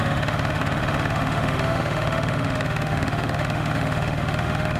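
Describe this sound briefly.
Single-cylinder diesel engine of a two-wheel walking tractor running steadily with a knocking beat while it pulls a trailer of rice sacks through deep mud.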